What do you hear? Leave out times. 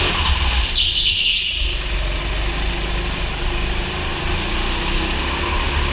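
Go-kart engine running under race load, revving up and easing off again and again, over a steady low rumble.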